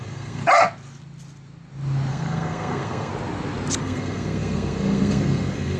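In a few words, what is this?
dog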